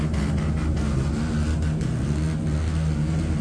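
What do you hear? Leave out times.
A loud, steady, low engine hum that holds one pitch throughout, with a few light clicks and knocks over it.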